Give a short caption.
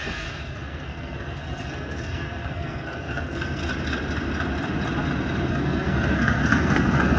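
A WDM3A diesel locomotive runs past.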